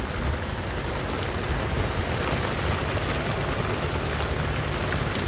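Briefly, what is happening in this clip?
Steady rain falling on a fishing boat.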